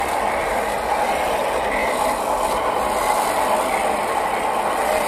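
Electric motor and geared drivetrain of a 1/10-scale RC crawler truck running steadily as it crawls over lumpy dirt and grass.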